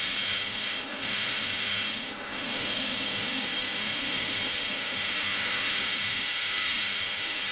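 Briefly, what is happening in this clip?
AC TIG welding arc from a Lincoln Square Wave TIG 200 on an aluminum boat hull, a steady, high, even buzz.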